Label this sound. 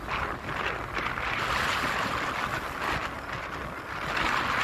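wind noise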